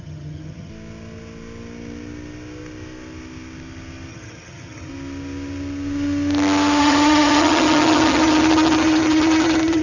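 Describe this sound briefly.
Honda CBR1100XX Blackbird's inline-four engine pulling hard at high speed, its note climbing steadily.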